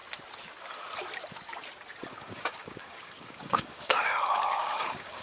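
Lake water lapping and trickling against concrete tetrapods, with a few small clicks and a short whirring burst about three and a half seconds in.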